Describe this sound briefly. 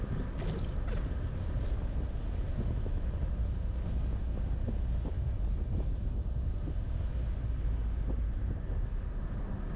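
Car driving slowly over unplowed, packed snow: a steady low rumble of engine and tyres.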